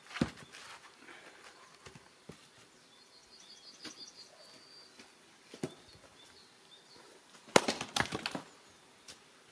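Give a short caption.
Old Dolmar two-stroke chainsaw cutting a log at full throttle.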